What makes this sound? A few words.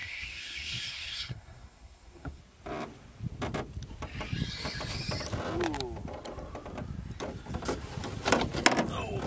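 fishing reel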